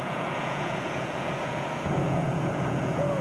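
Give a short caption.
Engines of a multi-engine modified pulling tractor running at the line, with one engine hard to start.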